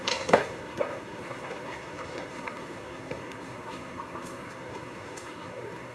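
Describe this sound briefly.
A few short clicks and taps.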